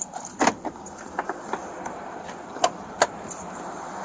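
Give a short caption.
Keys and a police officer's duty gear jangling and clicking, with rustling, as he climbs out of the patrol car and walks.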